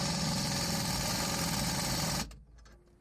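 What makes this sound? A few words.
power ratchet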